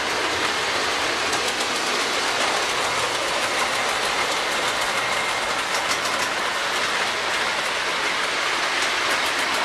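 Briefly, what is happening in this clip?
K-Line O-gauge Alco diesel and army train running on three-rail track: a steady mechanical whir of the locomotive's motor and gearing mixed with the rattle of wheels on the rails.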